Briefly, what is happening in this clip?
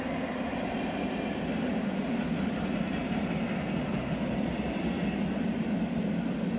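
Freight train hauled by the electric locomotive 111Ed-013 passing close by, its wheels running on the rails.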